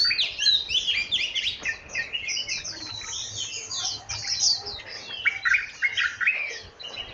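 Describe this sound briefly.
Several small songbirds chirping and twittering together: a dense, overlapping chorus of quick high notes that comes in bursts with short lulls.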